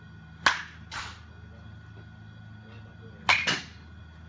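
Baseball bat hitting pitched balls: three sharp cracks, each followed a fraction of a second later by a second, softer hit. The first comes about half a second in and the other two close together near the end.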